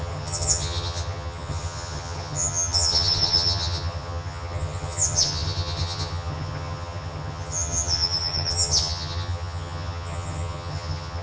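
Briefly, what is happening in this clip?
Small songbirds singing in woodland.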